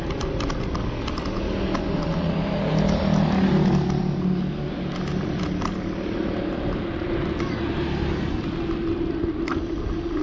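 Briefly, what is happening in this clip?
Road traffic.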